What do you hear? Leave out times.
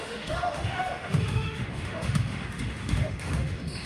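Basketball game sounds in a large gym: a basketball bouncing on the hardwood floor, mixed with players' and spectators' voices.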